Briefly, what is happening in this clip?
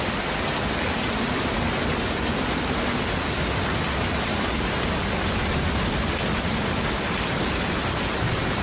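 Heavy rain falling in a steady downpour, a dense, even hiss with no breaks.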